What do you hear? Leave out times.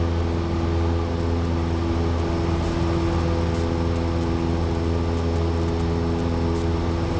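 Cessna 172's piston engine and propeller running at full takeoff power through the takeoff roll and lift-off, heard inside the cabin: a steady, even drone with several held tones.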